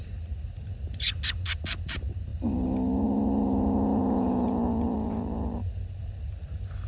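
Hungry kittens crying: five quick high-pitched squeaks about a second in, then one long, low cry of about three seconds that holds a level pitch.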